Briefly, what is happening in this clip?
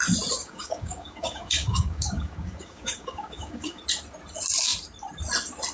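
Eating sounds.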